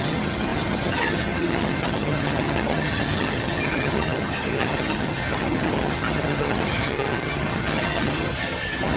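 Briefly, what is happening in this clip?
Freight train of covered hopper cars rolling past, a steady loud rumble with wheels clacking over the rail joints. Short high squeals of steel wheels on rail come and go several times.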